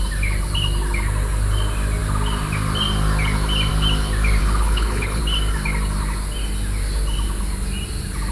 Shuangxi Park, Taipei - Early in the morning
The park early in the morning, Sony PCM D50 + Soundman OKM II